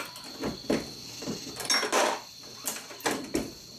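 Dillon RL 550B progressive reloading press being worked while loading .45 ACP: a series of sharp metallic clacks and clunks from the handle stroke, the ram and the shell plate being indexed, the loudest about halfway through.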